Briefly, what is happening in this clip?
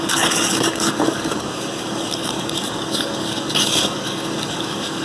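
Handling noise.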